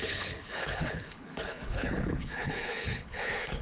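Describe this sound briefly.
A runner's hard, heavy breathing in irregular puffs, with scattered short knocks.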